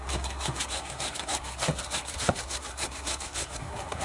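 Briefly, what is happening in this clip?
Peeled zucchini being grated on a metal box grater.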